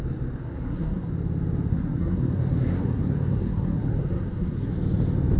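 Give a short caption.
Motorcycle engine running at road speed, heard from the bike over road and wind noise.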